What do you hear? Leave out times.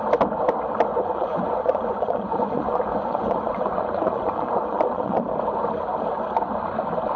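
Water rushing along the hull of a Sigma 8 metre racing cruiser under sail, a steady wash.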